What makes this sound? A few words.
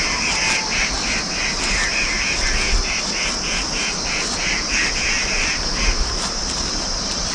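insects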